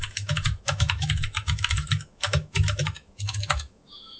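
Typing on a computer keyboard: quick runs of keystroke clicks with short gaps, then a brief pause near the end.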